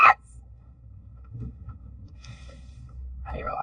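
A woman's voice finishes a sentence at the very start, then a few seconds of faint, steady low rumble of a car interior, with a short rising vocal sound from her near the end.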